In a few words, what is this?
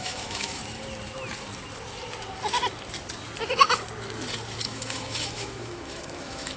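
goat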